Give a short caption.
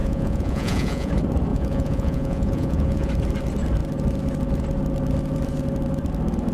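Nissan Titan's V8 engine pulling under load up a steep dirt climb, heard from inside the cab.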